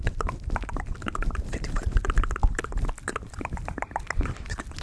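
Fast, irregular close-up clicks and taps right at the microphone: ASMR plucking sounds for picking off bed bugs.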